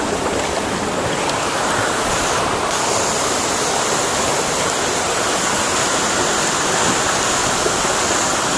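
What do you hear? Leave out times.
Waterfall pouring down a rock wall and splashing into a shallow pool, a steady close rush of water.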